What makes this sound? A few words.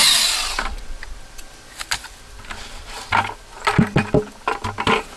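drill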